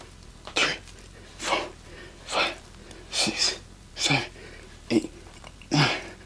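A man breathing out hard with each push-up rep on a kettlebell: sharp, forceful breaths, some with a grunt in them, about one a second, nine in all.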